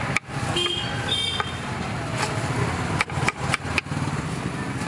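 Kitchen knife chopping fruit on a cutting board: a few sharp knocks, then a quick run of about five chops around three seconds in, over steady street traffic noise.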